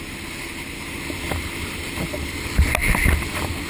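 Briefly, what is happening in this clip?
Steady rush of water and wind at a camera riding low on a wakeboard towed behind a boat.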